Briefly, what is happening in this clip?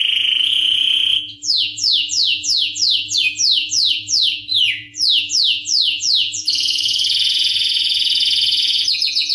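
Domestic canary singing.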